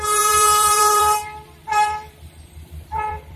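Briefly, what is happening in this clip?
Darjeeling toy train's steam locomotive whistle.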